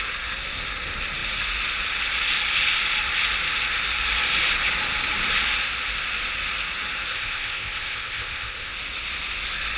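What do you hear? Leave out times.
Wind rushing over the microphone of a camera carried by a paraglider pilot in flight: a steady low rumble with a hiss that swells and fades.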